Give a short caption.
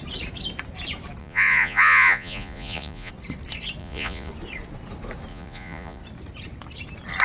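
A flock of house crows cawing.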